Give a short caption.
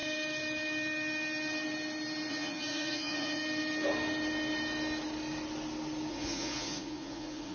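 A home-built PrintNC CNC router's spindle runs steadily, with a whine and a high hiss, while its 6 mm cutter takes a light 0.2 mm finishing pass in plywood.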